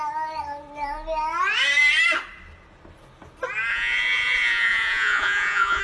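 Domestic cat meowing: two long, drawn-out meows. The first rises in pitch near its end. The second starts about halfway through and is held steadily for about three seconds.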